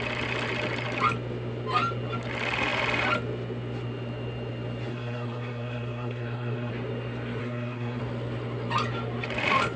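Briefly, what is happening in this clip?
Industrial sewing machine stitching jersey fabric.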